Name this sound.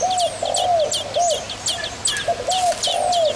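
nestling birds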